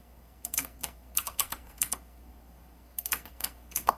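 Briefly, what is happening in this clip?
Computer keyboard keys tapped in short, irregular clusters of clicks with brief pauses between them, the sound of keyboard shortcuts during 3D modelling work.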